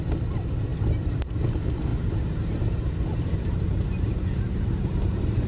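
Steady low rumble of a Maruti Gypsy's engine and road noise heard inside its cabin while cruising at highway speed.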